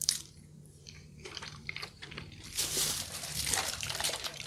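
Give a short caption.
A person chewing a mouthful of McDonald's fast food, close to the microphone: a run of small, irregular crunches.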